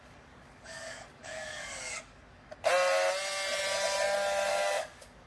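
Handheld strapping tool working a plastic strap around a bale: two short motor whines, the second falling in pitch as the strap is drawn tight, then a click and a louder, steady buzz of about two seconds as the tool friction-welds the strap, cutting off suddenly.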